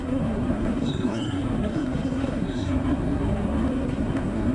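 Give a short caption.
Orion transit bus running, with a steady droning tone.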